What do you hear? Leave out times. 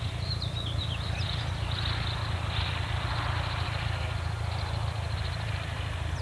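Light single-engine propeller aircraft taxiing at idle, its engine a low steady drone.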